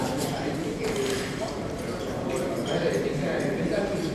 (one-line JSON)
{"title": "Modra CVUT Menza, lunchtime", "date": "2012-02-02 12:32:00", "description": "students restaurant at the Technical Universty Prague.", "latitude": "50.10", "longitude": "14.39", "altitude": "216", "timezone": "Europe/Prague"}